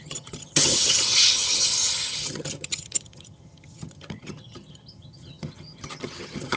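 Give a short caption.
A small pump inflating an Advanced Elements PackLite inflatable kayak through a hose.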